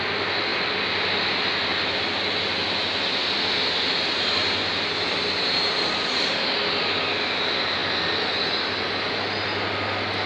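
Steady rushing noise of air-handling machinery, with a low hum underneath.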